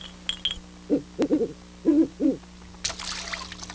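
A series of about five short hoots, each bending up and down in pitch, coming over about a second and a half. A few light clinks come just before them, and near the end water starts trickling and splashing.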